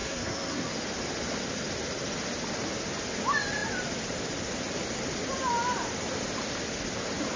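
Steady rushing of a shallow, rocky mountain stream.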